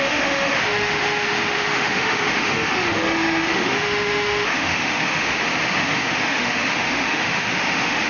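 Steady rain falling, a dense even hiss. A faint held tone that shifts in pitch is heard over it during the first half.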